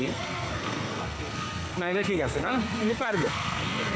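A man's voice calling out, briefly at the start and again about two seconds in, over the low steady running of a small motorcycle engine.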